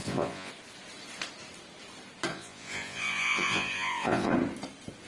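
A rooster crowing once in the background, one drawn-out call of about a second, a little past the middle. Around it, a few sharp clicks and knocks from parts being handled on a work surface.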